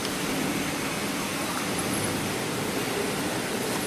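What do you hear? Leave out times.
Steady machinery noise from a braiding-machine workshop.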